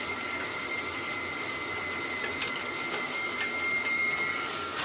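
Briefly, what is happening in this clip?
Brake-lining drilling machine running, its belt-driven drill spindles giving a steady mechanical noise with a high steady tone.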